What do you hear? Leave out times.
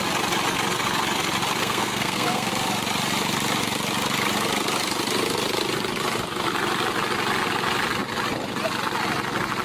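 Small engine of a walk-behind sickle-bar mower running steadily under load as it cuts through tall grass.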